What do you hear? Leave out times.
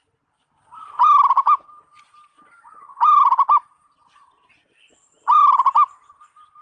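Zebra dove (perkutut) cooing.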